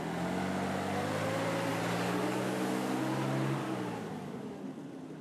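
1947 Dodge Power Wagon's flathead straight-six driving past, its note climbing slowly under acceleration, then dropping about three seconds in and fading as the truck moves away.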